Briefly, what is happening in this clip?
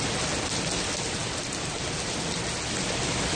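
Steady rain falling, with scattered sharp crunches as a Blue Bay Shepherd chews a whole raw fish.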